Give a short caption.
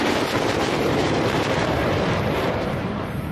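Formation of U.S. Air Force Thunderbirds F-16 Fighting Falcon jets passing over.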